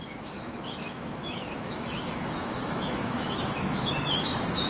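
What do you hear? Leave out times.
Outdoor ambience fading in.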